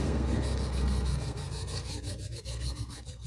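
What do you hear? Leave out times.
Oil pastel rubbed back and forth across paper while colouring in, a continuous rubbing of quick short strokes.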